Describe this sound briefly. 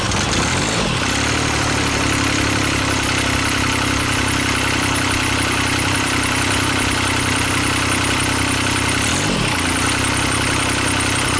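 Kubota three-cylinder diesel of a 1985 Cub Cadet 1512 garden tractor running just after start-up.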